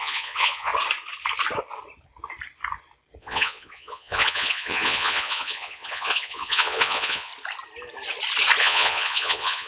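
Pond water splashing and sloshing as a seine net is hauled in by hand. From about four seconds in, the splashing turns dense and continuous as the fish thrash in the tightened net.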